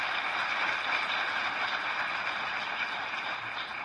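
Audience applause, holding steady and then fading away near the end.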